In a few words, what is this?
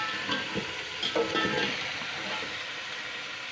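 frying chicken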